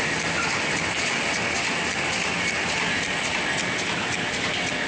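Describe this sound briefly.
Paper bag making machine with online patching and half punching running at production speed, 120 bags a minute: a steady mechanical running noise with a fast, even clatter.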